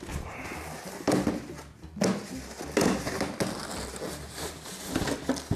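Polystyrene foam packing and a plastic exhaust hose being handled: crackling and creaking with about four sharp knocks as the hose is pulled out of the packing.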